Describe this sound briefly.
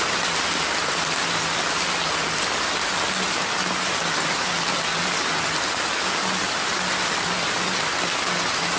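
Steady recorded rain falling on a surface, an even dense hiss, with a faint low hum that comes and goes beneath it.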